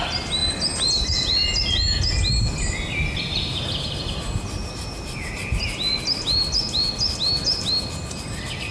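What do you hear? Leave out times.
Woodland songbirds singing.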